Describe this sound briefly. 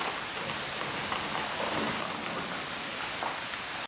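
Steady rushing of a waterfall, water falling and splashing onto rock.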